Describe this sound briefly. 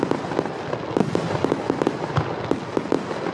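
Aerial fireworks display.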